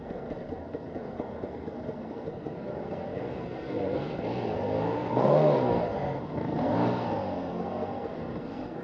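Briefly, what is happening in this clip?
Husqvarna TE 300 two-stroke enduro motorcycle engine being ridden on and off the throttle, its note rising and falling with each rev.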